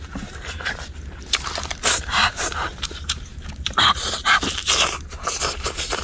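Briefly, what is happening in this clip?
Close-up eating sounds: a man chewing and crunching lettuce-wrapped grilled meat with chili sauce, with many wet clicks of chewing and heavy panting breaths from the hot chili.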